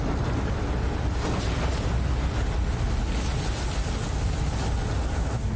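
Heavy seas breaking against a destroyer's bow: a steady loud wash of surf and spray over a deep, continuous rumble.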